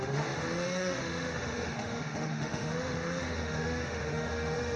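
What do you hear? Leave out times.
1998 Arctic Cat ZR 500 snowmobile's 500cc liquid-cooled two-stroke engine running while ridden, its revs rising and falling.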